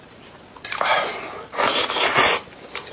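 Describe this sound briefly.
Close-up eating: chewing and repeated slurping of noodles and broth.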